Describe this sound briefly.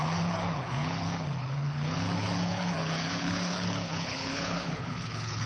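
Monster truck engine revving hard again and again.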